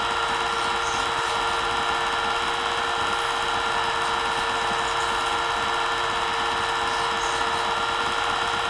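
Steady mechanical whirring and hiss with a few constant tones, the sound of a Super 8 film projector running. There is no chuffing rhythm from the steam engine on screen.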